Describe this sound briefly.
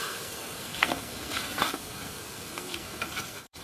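Knife scraping and cutting through salted, dried queen fish on a metal plate: irregular dry, scratchy scrapes and small clicks over a steady hiss.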